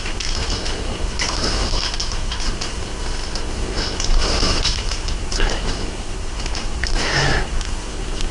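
Someone typing on a computer keyboard: quiet, irregular keystrokes with short pauses between them.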